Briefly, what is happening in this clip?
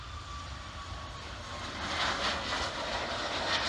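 Boeing 737 MAX's CFM LEAP-1B turbofan engines at take-off thrust as the jet rolls, lifts off and climbs past: a steady high fan whine over a low rumble.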